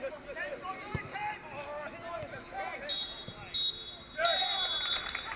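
Referee's whistle blowing two short blasts and then a longer one, the pattern of the full-time whistle, over players' shouts on the pitch.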